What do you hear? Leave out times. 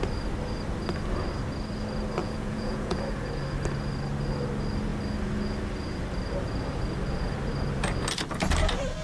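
Night ambience of a cricket chirping in a steady, even rhythm over a low hum.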